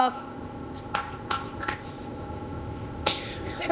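A quiet indoor hush broken by a short voice sound just after the start, a few sharp clicks spread through the middle, and a brief falling voice sound at the very end.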